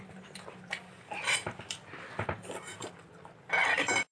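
Cutlery clinking and scraping against dishes during a meal: a few scattered short clinks, with a louder noisy patch near the end.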